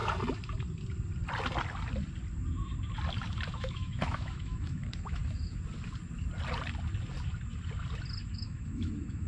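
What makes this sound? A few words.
wading splashes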